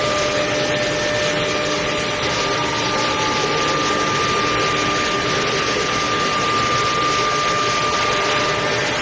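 Desktop CNC router's spindle running steadily with a whine over a rushing hiss as the bit carves a wooden workpiece turned on the rotary fourth axis. A single sharp click near the end.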